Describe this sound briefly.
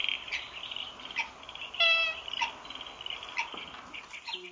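Wetland bird calls.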